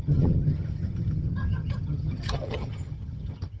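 Glass shop door pushed open by its push bar, with a low thump about half a second in, then quieter handling rustle and a few faint high chirps.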